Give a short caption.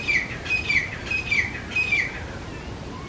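Grey francolin giving its loud territorial call: about seven quick repeated phrases, each a clear high note slurring downward.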